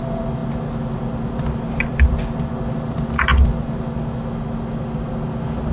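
A few short clicks of a computer keyboard and mouse, between about one and a half and three and a half seconds in, over a faint steady hum and a thin high tone.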